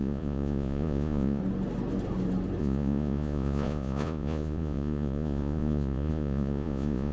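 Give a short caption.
Cub Cadet zero-turn riding mower running steadily while mowing pasture, its engine a constant even drone, with a couple of faint ticks along the way.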